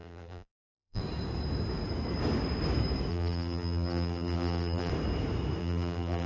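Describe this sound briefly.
A New York City subway train runs past.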